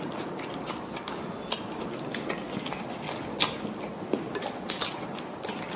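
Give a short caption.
A person chewing a mouthful of fried rice and fish with the mouth open.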